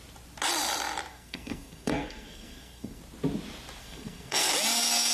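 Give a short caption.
A few knocks and clicks.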